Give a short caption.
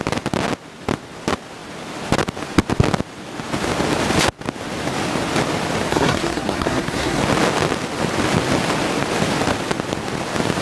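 Steady rush of breaking ocean surf with wind on the microphone.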